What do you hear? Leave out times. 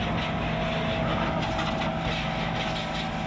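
Pressure washer running steadily: the pump's hum under the hiss of a strong water jet spraying an electric scooter.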